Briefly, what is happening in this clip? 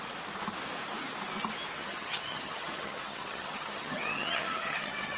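Birdsong.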